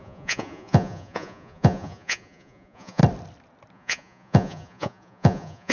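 About ten sharp knocks and clacks at irregular intervals: a stunt scooter's wheels and deck striking concrete as the rider lands and rolls.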